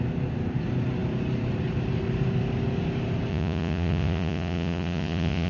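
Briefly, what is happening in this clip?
A 2008 Chrysler PT Cruiser's four-cylinder engine and road noise, heard from inside the cabin while driving. The engine note climbs slowly and steadily.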